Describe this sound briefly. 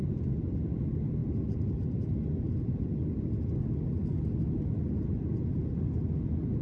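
Jet airliner cabin noise during the climb after takeoff: a steady low rumble of the engines and airflow, heard from a window seat.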